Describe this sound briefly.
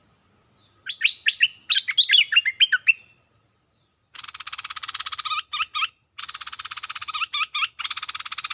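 Caged decoy bulbul (merbah lekir) singing.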